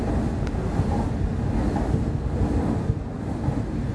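Nankai Airport Express train running at speed, heard from inside the carriage: a steady rumble of wheels and running gear.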